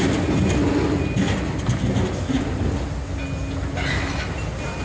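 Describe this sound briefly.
Long-reach demolition excavators at work: their engines run with a steady low drone while the crusher jaws break concrete, giving irregular cracks, knocks and clatter of falling debris.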